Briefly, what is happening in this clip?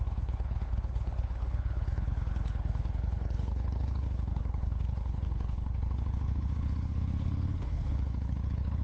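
Cruiser motorcycle engine running at low speed as the bike pulls away.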